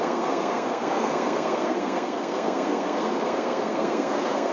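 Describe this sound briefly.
Moscow metro train running through a tunnel, heard from inside the carriage: a steady rumble of wheels on rail.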